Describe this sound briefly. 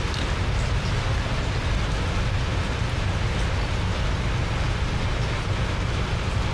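Steady patter of water falling on a wet concrete floor.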